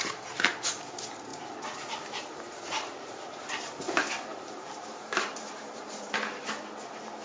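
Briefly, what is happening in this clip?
A Pomeranian playing, with many short, sharp scuffles and clicks.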